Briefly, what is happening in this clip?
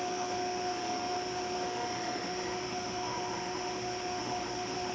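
PE315 polyethylene pipe extrusion line running: a steady machine whir with several constant whining tones over a hiss.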